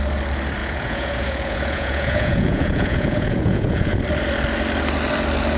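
Model diesel locomotive on a garden-scale railway, running along the track: a steady whine from its electric motor over a low rumble, a little louder from about two seconds in.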